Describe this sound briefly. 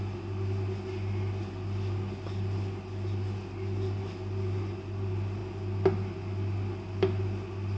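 Wooden rolling pin working crumbly chhena on a bamboo chopping board.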